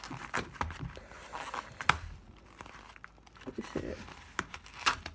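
Yellow padded mailer envelope being torn open by hand: irregular crinkling and ripping of paper, with several sharp rips, the loudest about two seconds in.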